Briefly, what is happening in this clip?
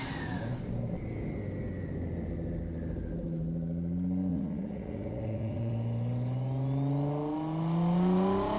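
Nissan GT-R R35's twin-turbo V6 pulling hard, its note climbing in pitch through long stretches of acceleration with a faint rising turbo whistle.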